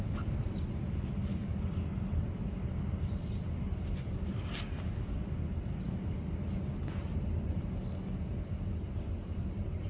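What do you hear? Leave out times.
Outdoor ambience: a steady low background rumble with small birds chirping, short chirps scattered throughout.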